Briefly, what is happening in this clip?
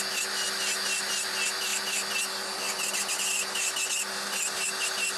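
Electric nail drill filing gel off a nail.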